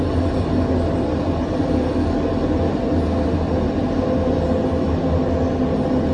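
KONE glass elevator car travelling in its shaft: a steady low hum and rumble of the ride, with a few constant humming tones.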